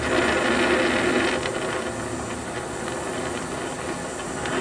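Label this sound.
torch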